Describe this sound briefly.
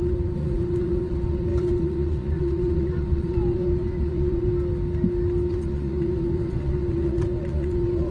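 Cabin noise inside an Airbus A321 taxiing on the ground: a steady low rumble with a strong unbroken hum over it, and a few faint clicks.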